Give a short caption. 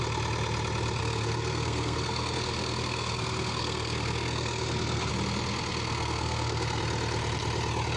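Diesel engine of a JCB 3DX backhoe loader running steadily as its backhoe loads soil into a tractor trolley.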